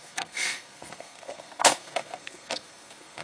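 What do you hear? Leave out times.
A young corn snake striking at a hand in a clear plastic tub: about five sharp knocks and many lighter taps on the plastic, at irregular times, with a few short breathy hisses in between.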